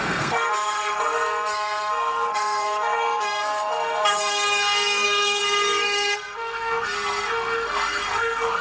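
Fire engine sounding its sirens. Two notes alternate quickly hi-lo, with a fast whooping wail over them; the wail drops out for about two seconds midway and then comes back.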